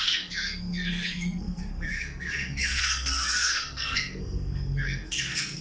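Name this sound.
oriole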